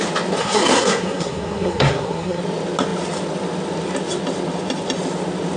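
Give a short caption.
A steady kitchen hum.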